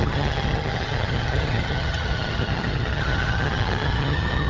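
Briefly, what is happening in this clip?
Kawasaki Z900 inline-four motorcycle engine running while riding, under heavy wind rumble on the on-bike microphone.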